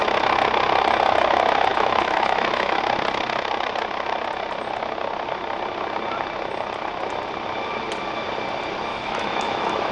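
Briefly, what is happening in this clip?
MD Helicopters MD900 Explorer, a twin-turbine NOTAR helicopter with no tail rotor, hovering overhead.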